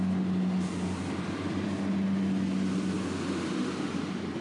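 Class 144 Pacer diesel multiple unit pulling away and passing close by, its underfloor diesel engines running under power with a steady engine note.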